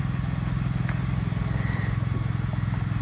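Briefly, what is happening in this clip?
Engine of the machine moving the shed, running steadily at low, even speed.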